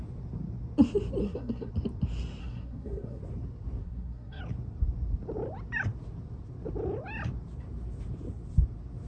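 Bengal cat giving three short meows about a second apart in the second half. Earlier come some brief scuffling sounds, and there is a thump near the end.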